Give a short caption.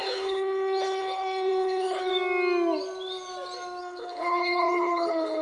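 A chorus of canine howls.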